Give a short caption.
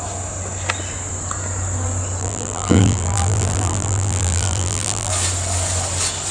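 Steady, high-pitched insect chirring over a low steady hum.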